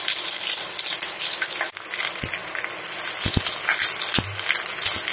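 Sliced onions sizzling in hot mustard oil and ghee, the frying hiss loudest at first and dying down. A few light knocks as a spatula stirs them in the pan.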